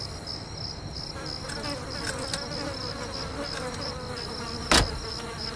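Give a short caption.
Crickets chirping in a steady pulsing chorus.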